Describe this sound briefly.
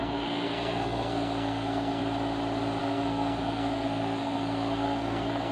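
Belarus tractor's engine driving a wheat thresher that is threshing wheat: a steady, even machine hum with the rushing noise of the thresher drum and fan.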